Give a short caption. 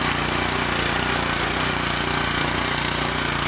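Honda FJ500 power tiller's GX160 single-cylinder four-stroke engine running steadily under load while its rotary tines churn through soil and the ridger cuts a furrow.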